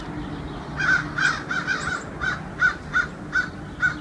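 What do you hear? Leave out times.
A bird calling in short groups of two or three calls.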